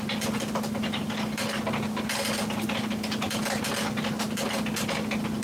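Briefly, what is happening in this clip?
Chicks pecking at crumble in a plastic feeder, giving fast, irregular taps and clicks.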